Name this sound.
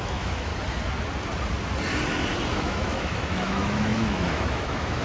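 road traffic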